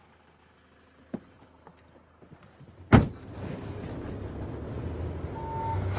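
Ambulance cab door slammed shut about three seconds in, after a few faint clicks. Then comes the steady noise of the vehicle's engine running, and a short beep near the end.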